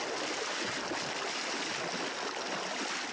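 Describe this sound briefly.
Fast taiga river rushing over stones: a loud, steady rush of water.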